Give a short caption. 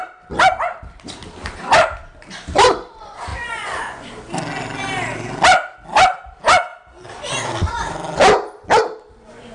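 A Parson Russell Terrier and a Saint Bernard play-fighting.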